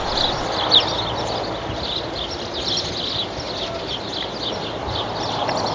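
Birds chirping: many short, high chirps in quick, irregular succession over a faint steady background hiss.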